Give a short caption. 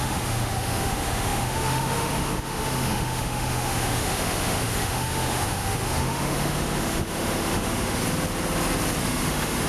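Motorboat engine running steadily while towing, with wind on the microphone.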